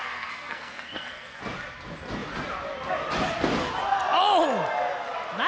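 Several heavy thuds of wrestlers' bodies hitting the ring and floor, between about one and a half and three and a half seconds in, with crowd members shouting. The loudest shouts come near the end.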